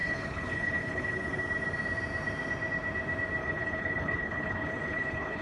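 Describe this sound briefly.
E5 series Shinkansen train.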